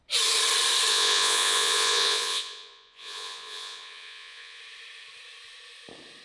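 Fire extinguisher discharging: a loud hiss lasting about two seconds, then a second shorter burst about half a second later that fades away slowly. There is a soft knock near the end.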